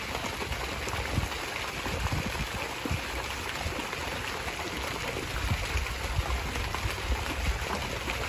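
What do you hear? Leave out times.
Two vertical jet fountains spraying water that falls back and splashes into a pool: a steady, even patter of falling water.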